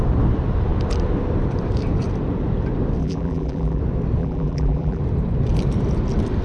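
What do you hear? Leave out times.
Steady low rumble of outdoor background noise, with a few faint light clicks of fishing lures and treble hooks being handled over a plastic tackle box.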